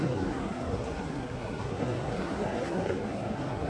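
Steady wind buffeting the microphone over the wash of sea swell surging against a rock ledge.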